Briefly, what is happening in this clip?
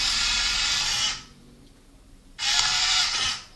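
Electric drive motors of a small homemade tracked robot whirring as it drives on its tracks.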